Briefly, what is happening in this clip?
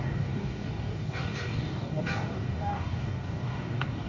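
Street traffic of passing motorbikes: a steady engine rumble with several short horn toots, and faint voices in the background.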